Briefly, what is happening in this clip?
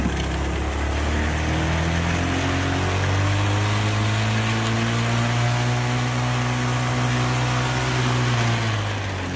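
Engine of a 25-year-old Suzuki ATV plowing snow.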